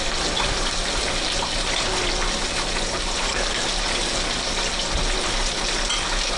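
Chicken deep-frying in a pot of hot oil: a steady sizzle with scattered small crackles.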